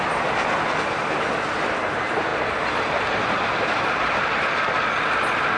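Passenger coaches rolling slowly past, a steady noise of steel wheels running on the rails.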